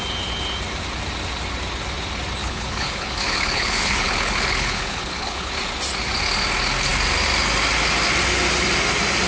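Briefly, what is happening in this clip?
Articulated city bus idling at a stop with a steady low engine rumble.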